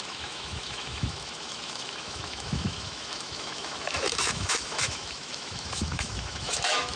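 Low outdoor rumble with a few short clicks and rustles about four to seven seconds in, from handling of cooking utensils at the curry pot.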